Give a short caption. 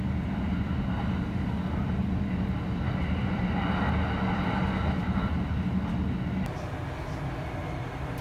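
Inside a Joban Line E531-series commuter train running and slowing into a station.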